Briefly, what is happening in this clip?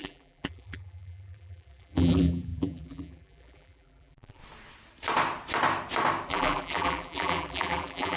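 Kitchen knife shredding cabbage on a cutting board.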